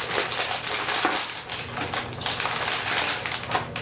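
Metallized anti-static shielding bag crinkling and crackling as a motherboard is worked out of it.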